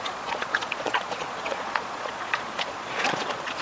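Brown bear eating green grapes and pears off the ground: irregular wet smacking and crunching of its chewing, a few short clicks a second.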